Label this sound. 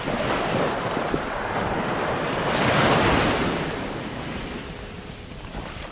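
water surge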